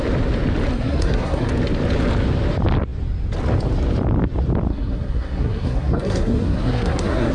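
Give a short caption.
Wind buffeting a GoPro microphone during a fast downhill mountain bike descent, over tyres rolling on rock and dirt and frequent clattering knocks from the bike over rough ground.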